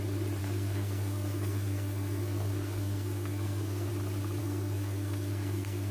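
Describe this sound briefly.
Tofu cubes sizzling steadily in hot oil in a frying pan, with a few faint knocks of the spatula against the pan, over a steady low hum.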